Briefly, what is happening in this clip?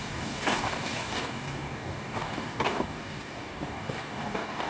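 Groceries being handled in a car trunk.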